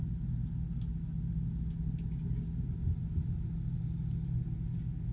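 A steady low mechanical hum inside an enclosed Ferris wheel gondola, with a few faint clicks.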